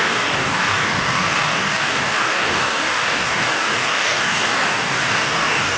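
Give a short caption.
Heavy rain pouring down in a steady, dense hiss, with vehicles driving through the flooded road.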